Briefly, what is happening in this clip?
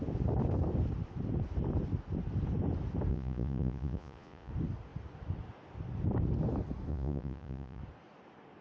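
Strong gusty wind buffeting a microphone in a furry windscreen.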